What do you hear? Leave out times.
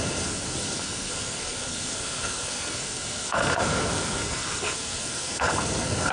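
Irregular clicks and knocks of a plastic wheel being pushed and worked onto the metal axle of a new shredder by hand.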